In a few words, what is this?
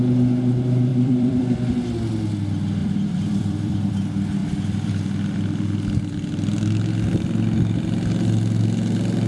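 lawn tractor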